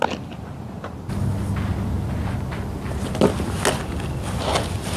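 A few sharp knocks and claps from a softball and leather gloves during pitching practice: one near the start, then two louder ones about half a second apart past the middle, over a faint outdoor hiss.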